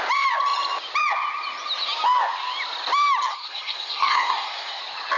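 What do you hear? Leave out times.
Chital (spotted deer) alarm calls.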